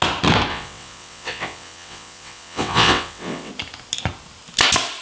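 Pneumatic nail gun driving 3/4-inch nails into wooden molding: sharp snapping shots, singly and in quick pairs, in several bursts with short pauses between.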